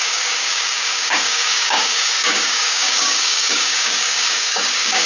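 Thick onion-tomato spice masala sizzling in hot oil in a non-stick kadhai, stirred with a steel spoon that scrapes through it in short strokes roughly every half second from about a second in. The masala is being fried until its oil begins to separate.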